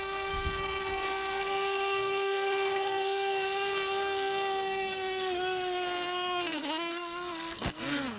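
Crashed quadcopter drone's motors still spinning with some propellers broken off: a loud, steady whine that wavers and drops in pitch about six and a half seconds in as the drone is grabbed, with a sharp knock about seven and a half seconds in.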